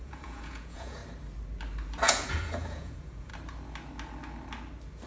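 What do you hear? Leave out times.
Oil filter housing cap being threaded down onto the engine's filter housing by hand and with a cap wrench: faint scraping and small clicks.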